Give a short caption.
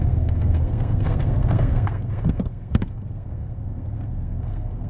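Inside a moving bus: a steady low engine drone and road rumble, with occasional light rattles.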